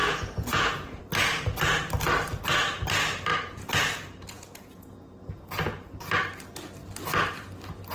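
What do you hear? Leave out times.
Chef's knife slicing a cucumber on a wooden cutting board.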